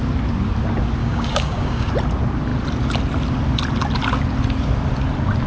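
Water sloshing with small splashes and drips as a snook is held in the river by a fish grip and swished about before release, over a steady low rumble.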